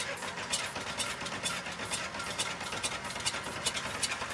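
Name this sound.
bulldozer engine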